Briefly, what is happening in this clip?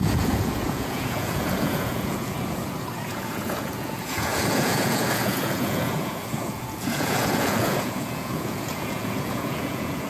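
Small waves washing up onto a sandy beach and around rocks at the water's edge.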